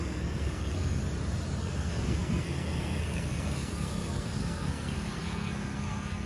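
Low, steady rumble of street traffic, with cars and motorbikes running on the road beside the path.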